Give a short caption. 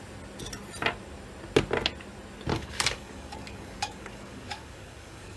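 Scattered small clicks and light taps, irregularly spaced, from hands handling parts and tools on a workbench.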